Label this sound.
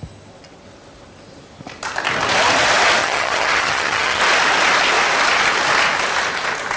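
crowd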